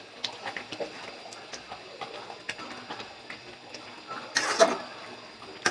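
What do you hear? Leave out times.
Metal spatula stirring chicken curry with potatoes in a wide pan, scraping and clicking against the pan.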